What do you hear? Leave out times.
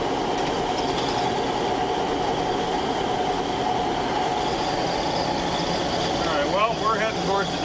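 Engine and road noise inside a moving vehicle.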